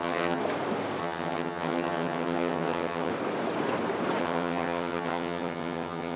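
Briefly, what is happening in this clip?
Surf and breaking waves washing steadily in a rough inlet.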